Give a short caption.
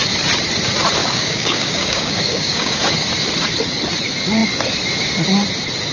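Continuous insect chorus in the surrounding forest, a steady high-pitched drone, with scattered faint clicks.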